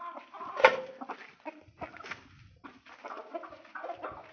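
Desi chickens clucking in a run of short calls, with one sharp knock a little under a second in.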